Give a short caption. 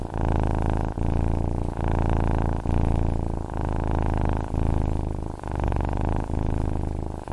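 Domestic cat purring steadily.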